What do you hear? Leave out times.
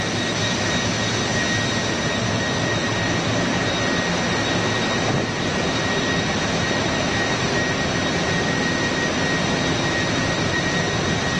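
Steady, dense machinery noise of a ship's engine room, with a constant high whine running through it.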